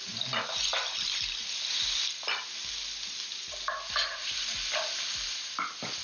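Sliced zucchini, squash and red peppers sizzling as they sauté in oil in a frying pan, with repeated short clacks and scrapes of metal tongs stirring them against the pan.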